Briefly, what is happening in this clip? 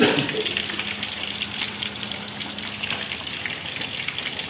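Breaded chicken deep-frying in hot cooking oil in a pot: a steady crackling sizzle.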